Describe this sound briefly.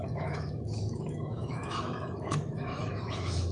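Asam pedas gravy bubbling in a non-stick pan as a plastic ladle stirs it, with irregular small pops and clicks.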